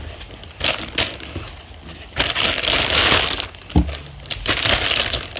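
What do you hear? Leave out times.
Clear plastic Ziploc bag crinkling in repeated bursts as squishies are handled and stuffed into it.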